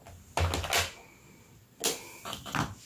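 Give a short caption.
Diamond-painting drills being pressed onto the canvas with a plastic multi-placer tool: small clicks and taps in four short bursts with quiet gaps between.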